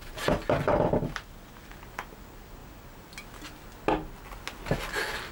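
Workbench handling noises: sharp knocks and clinks from a glass bottle of boiled linseed oil and a steel hammer being handled on a wooden bench. A cluster comes about a second in and single knocks come near the end.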